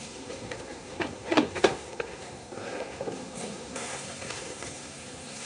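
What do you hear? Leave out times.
Skewers of lamb liver and sheep-tail fat sizzling over hot charcoal: a steady hiss with scattered small pops. A few sharp knocks stand out.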